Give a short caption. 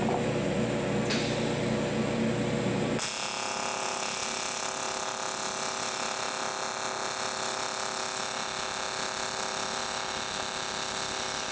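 Aluminium TIG welding arc run on AC at a low 35 Hz AC frequency.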